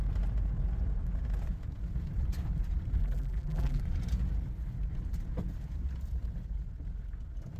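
Vehicle cabin noise while driving a rough, snow-covered dirt track: a steady low rumble of engine and tyres, with scattered knocks and rattles.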